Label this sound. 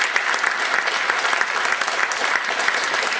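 audience applause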